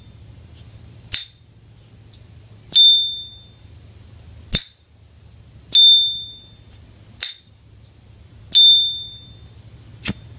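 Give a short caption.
S.T. Dupont Ligne 2 lighter lid flipped open and shut again and again.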